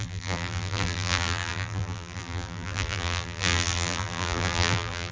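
Windbreaker jacket fabric rustling as the jacket is pulled off, loudest about three and a half seconds in.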